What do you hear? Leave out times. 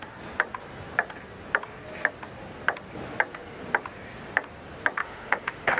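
A table tennis rally.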